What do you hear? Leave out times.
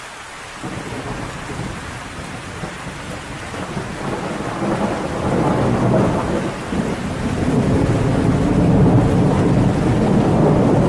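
Steady rain falling.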